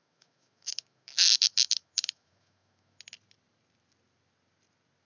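Plastic wrapping crinkling and rustling as it is handled, in a cluster of short bursts a second or so in and a smaller burst a little later.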